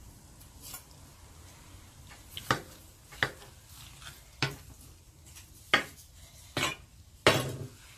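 Metal utensils clinking and knocking against dishware: about six sharp clinks roughly a second apart, the last two the loudest.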